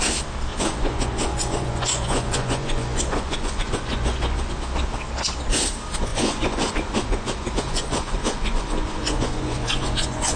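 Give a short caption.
Close-miked snack eating: plastic snack wrappers crinkling and tearing, and a crunchy sesame stick being bitten and chewed, in a dense run of crackles and scratchy clicks with a few louder crunches.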